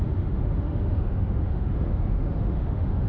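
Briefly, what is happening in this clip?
Steady road noise inside a car cruising on a highway at about 70 mph: tyre and wind noise, strongest in the low end and unchanging throughout.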